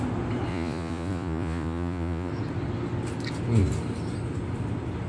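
Steady low hum of street traffic and machinery. About four seconds in, a brief louder sound slides down in pitch.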